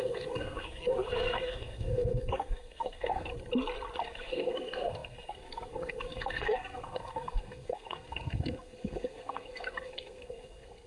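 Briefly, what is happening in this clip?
Muffled underwater sloshing and gurgling of water, heard through a camera held just below the surface, with irregular splashes and bubbles and a steady hum underneath.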